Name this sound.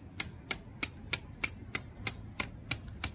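tent peg hammering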